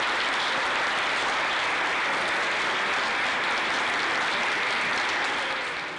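Audience applauding steadily in a hall, fading out near the end.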